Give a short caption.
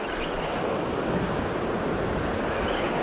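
Sea surf breaking and washing over rocks, with several faint short high-pitched chirps over it.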